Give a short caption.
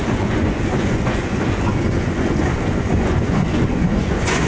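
Electric commuter train of the JR Yokosuka Line heard from inside the car while running at speed: a steady rumble of wheels on rail with rhythmic clickety-clack.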